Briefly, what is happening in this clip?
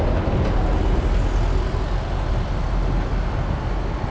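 Wind rumbling on the microphone and road noise of a Brompton folding bicycle riding along, with motor traffic passing.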